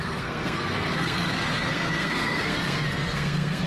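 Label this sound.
engine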